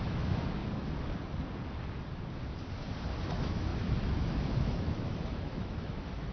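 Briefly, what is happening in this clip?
Loud, steady low rumbling noise with a hiss over it, without a break, the soundtrack of grainy, foggy footage of an island.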